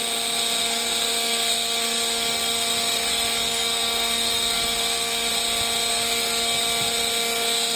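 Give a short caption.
Homemade turbocharger-based gas turbine running steadily at speed.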